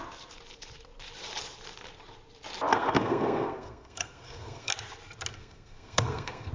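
Ratchet strap being tightened: the webbing rasps as it is pulled through the buckle about two and a half seconds in, then the ratchet handle is worked, giving a series of sharp metal clicks.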